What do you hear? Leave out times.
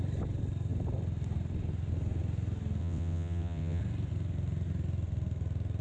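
Honda Megapro single-cylinder four-stroke engine, swapped into a Yamaha Mio scooter, running steadily under way at a constant speed.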